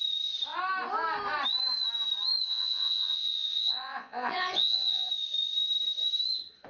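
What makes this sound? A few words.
whistle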